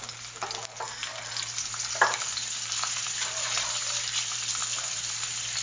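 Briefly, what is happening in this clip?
Two split fish frying in hot oil in a metal pan.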